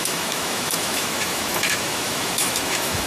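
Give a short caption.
A few faint, sharp clicks spread out, of small glass seed beads (size 11/0 rocailles) being picked up on a beading needle and strung onto the thread.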